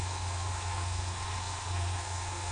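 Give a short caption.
Steady low hum with a faint steady higher whine above it, unchanging throughout.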